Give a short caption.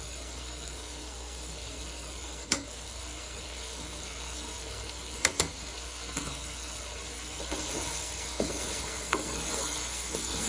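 Chicken and tomatoes sizzling in oil in a metal karahi, stirred with a wooden spatula that scrapes and knocks against the pan.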